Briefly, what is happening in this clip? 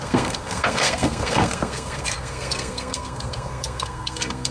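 Hand tools working at a small 7 mm bolt under a truck's dashboard.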